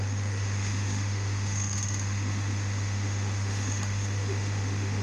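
Steady low hum with a few faint high-pitched squeaks, as an ER9M electric multiple unit approaches slowly at a distance.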